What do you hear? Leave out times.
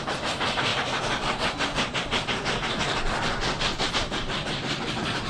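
Double-headed narrow-gauge Rio Grande Mikado steam locomotives working hard up the grade, their exhaust chuffing in a fast, even rhythm with hiss of steam.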